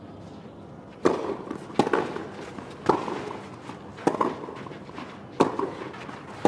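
Tennis ball struck back and forth with rackets in a doubles rally: sharp string hits starting about a second in, seven in all, roughly one a second.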